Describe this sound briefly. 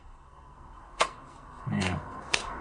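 Duct tape being handled and pulled off the roll: scattered sharp rips and crackles.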